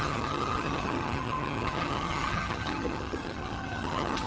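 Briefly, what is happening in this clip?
Sur-Ron electric dirt bike's motor and belt primary drive whining steadily under power, over rumble from the trail and wind.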